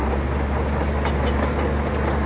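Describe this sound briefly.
Shantui crawler bulldozer's diesel engine running steadily under load, with clanking steel tracks and scattered knocks of stone.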